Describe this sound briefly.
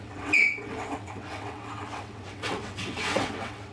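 Wooden legs being pressed onto a plywood box stand and fastened with hand-turned knobs: scattered wooden knocks, taps and rubbing, with a few short high squeaks.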